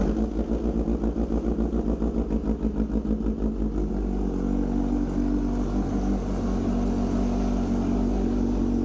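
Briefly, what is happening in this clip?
Kawasaki Ninja H2's supercharged inline-four starting.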